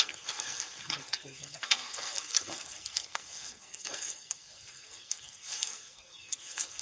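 A wet nylon mesh fishing net being handled and gathered by hand: irregular rustles with many short crackles and taps, the sharpest just at the start.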